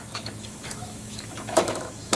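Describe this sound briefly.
Scattered sharp clinks and knocks, as of metal parts or tools being handled, over a steady low hum.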